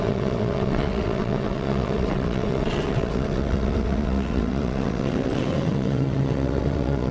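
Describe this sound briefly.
Interior of a NefAZ-5299 city bus under way: the engine and drivetrain run with a steady low rumble and hum.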